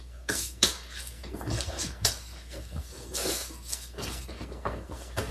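Rustling and handling noise as things are moved about and rummaged through, with a rustle at the start, a few short knocks and clicks, and another rustle a little past the middle.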